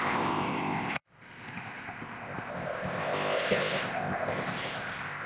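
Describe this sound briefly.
Road traffic.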